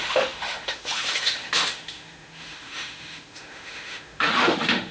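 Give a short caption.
A wok being washed at a sink: running water and scrubbing, with the metal pan clattering against the sink and a couple of louder knocks late on.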